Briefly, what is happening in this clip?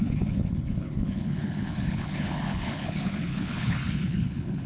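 Uneven low rumble of an ultra-large container ship and its harbour tug under way on the water.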